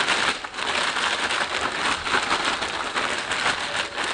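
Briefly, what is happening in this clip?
A gallon plastic zip-top bag being shaken hard, crinkling and rustling continuously as razor clams and breading mix tumble inside.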